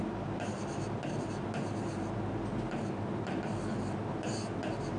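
Handwriting strokes on a board, faint and irregular, about two short strokes a second, as a line of text is written.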